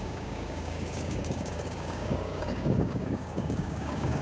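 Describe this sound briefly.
Motor vehicle engine running steadily as it is driven slowly over a rough, unpaved dirt road, with louder low rumbles coming and going.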